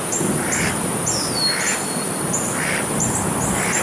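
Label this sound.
duck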